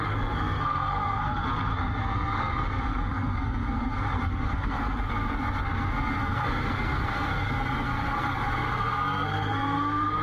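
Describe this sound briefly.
Motorcycle engine running under way, heard from the rider's seat, with a steady road and engine drone.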